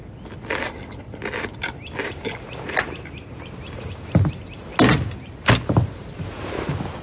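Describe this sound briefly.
Footsteps and light knocks from someone moving around a table, faint overall.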